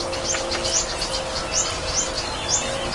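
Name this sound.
bird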